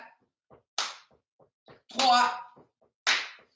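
A man doing a cardio warm-up, with two short, sharp hissing bursts, one about half a second in and one near the end, and faint quick taps between them. His voice counts 'three' in the middle.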